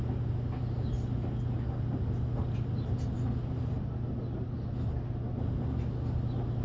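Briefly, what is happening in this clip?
A steady low mechanical hum at an even level, with a few faint clicks and taps over it.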